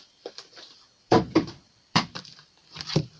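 Handling noise as a tablet is taken out of its cardboard box: a run of short knocks and taps, two of them louder about halfway through.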